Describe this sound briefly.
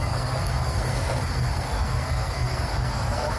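Steady chorus of insects in a forest, a continuous high-pitched trill, over a low steady hum.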